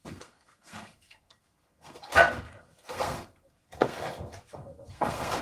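Wooden shipping crate holding a heavy stove-fireplace being shifted across the floor by hand, scraping in about six short pushes.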